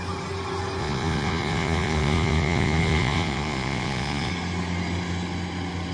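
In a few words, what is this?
combine harvester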